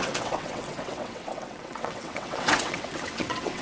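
Pepper-and-vegetable sauce with crabs bubbling at a boil in a metal pot, with two light clicks.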